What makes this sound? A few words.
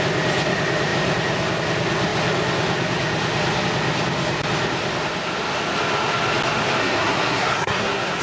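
diesel locomotive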